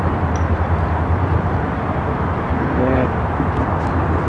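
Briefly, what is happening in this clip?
Steady outdoor background noise with a low rumble.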